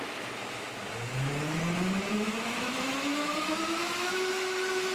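Vitamix high-speed blender running on its automatic cream program, blending soaked cashews and water. Loud whirring with a motor tone that rises steadily in pitch from about a second in, then holds steady near the end.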